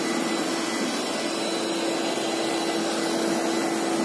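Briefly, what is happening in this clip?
Corded walk-behind auto scrubber dryer running steadily: the suction motor's even rushing noise with a steady motor hum, as the brush deck scrubs and the squeegee vacuums a polished stone floor.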